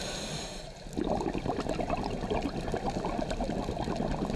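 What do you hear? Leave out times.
Scuba diver breathing through a regulator underwater.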